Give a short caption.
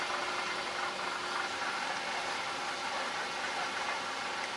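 Steady mechanical hum and hiss of running shop machinery.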